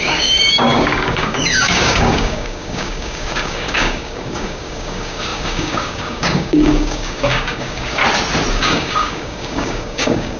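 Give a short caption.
Room sounds: scattered knocks and clicks, a few short squeaks and indistinct voices, over a faint steady hum.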